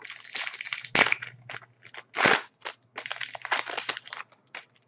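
Foil wrapper of an Upper Deck SPx hockey card pack crinkling as it is torn open and crumpled by hand. It comes in dense irregular bursts, with two louder rips about a second and two and a half seconds in, and thins out near the end.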